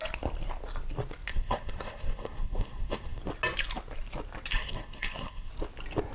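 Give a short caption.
A person chewing noodle soup, with repeated short clicks of a metal spoon and fork against the bowl.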